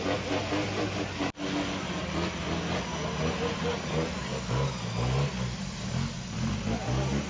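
Off-road 4x4's engine revving up and down as it works through the mud, its pitch rising and falling several times. The sound breaks off sharply for a moment just under one and a half seconds in.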